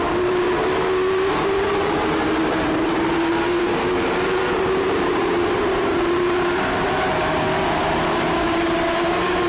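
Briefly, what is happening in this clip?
Several race car engines running hard at once as a pack laps an oval track, loud, their pitches sliding up and down as the cars pass.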